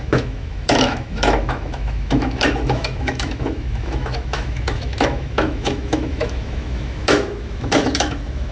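Irregular clicks and knocks of a screwdriver and plastic parts as the door latch hooks and their spring are pried out of a microwave oven door, over a steady low hum.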